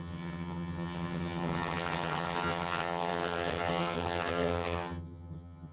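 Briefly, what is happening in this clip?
C-130 Hercules four-engine turboprop passing low on its climb-out after takeoff. Its engine noise swells to a loud rush with a faint steady whine.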